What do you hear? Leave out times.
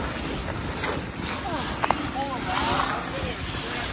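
A truck engine running steadily under the hiss of a fire hose spraying water onto a smoldering semi truck, with indistinct voices now and then.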